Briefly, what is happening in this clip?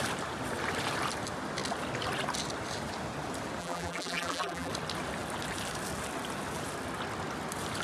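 River water splashing and sloshing in scattered bursts over a steady rush of water and wind.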